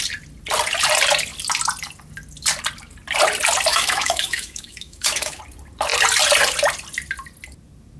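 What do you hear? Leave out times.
Water splashing and sloshing in a plastic tub as a hand dunks a smartphone in and moves it about, in about five separate bursts.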